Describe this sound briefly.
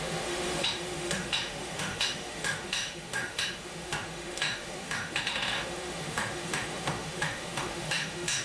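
Blacksmith's hammer striking red-hot round steel bar on an anvil, forging the bit of a pair of flat-bit tongs.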